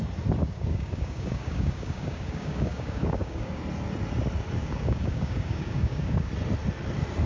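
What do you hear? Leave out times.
Riding on a small motorcycle: heavy wind buffeting on the microphone over the running engine and road noise, with frequent irregular pops from the wind.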